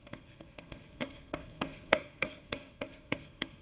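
Kitchen knife chopping boiled egg white on a plastic cutting board: a steady run of sharp knocks, about three a second, growing louder about a second in.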